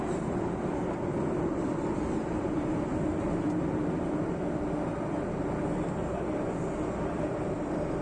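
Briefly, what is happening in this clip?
MTR Tsuen Wan Line M-Train running at speed through a tunnel, heard from inside the carriage: a loud, steady rumble of wheels on rail and traction equipment with no breaks.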